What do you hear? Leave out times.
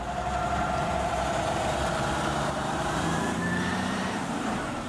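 Diesel semi trucks hauling belly-dump gravel trailers driving past one after another, engines running under load and rising in pitch as they pull away through the gears.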